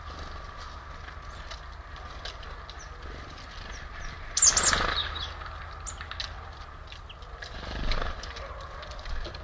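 Great tits at a feeder: two brief flurries of wingbeats, about four and a half seconds in and again near the end, with faint short high chirps and ticks scattered between them over a low steady hum.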